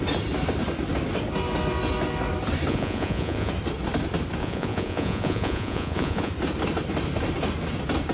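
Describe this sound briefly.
Diesel freight train passing close by.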